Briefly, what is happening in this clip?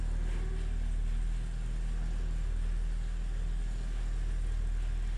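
Engine of a large articulated off-road vehicle running steadily at low revs as the vehicle creeps forward, a deep even hum.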